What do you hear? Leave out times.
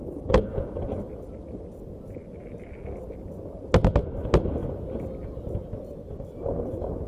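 Aerial firework shells bursting overhead in a salute display.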